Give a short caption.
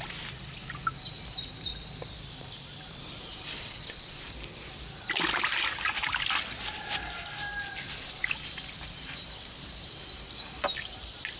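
Outdoor water sounds: sloshing and sudden splashes come and go.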